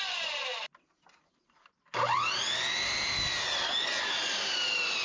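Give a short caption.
Sliding compound miter saw cutting 2x4 lumber: the motor whine falls slowly in pitch as the blade winds down.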